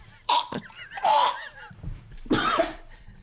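A man coughing and gagging as if choking, in three short bursts, the middle one loudest. It is a mock choke after pretending to swallow a small key.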